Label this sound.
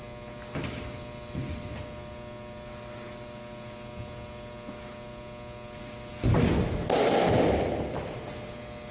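baseball mitt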